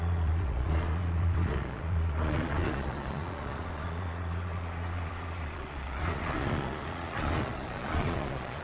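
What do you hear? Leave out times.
Cummins diesel pickup engine with an exhaust stack through the bed, running at idle with a steady low drone.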